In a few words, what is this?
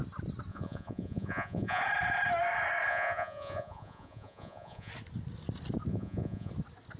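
rooster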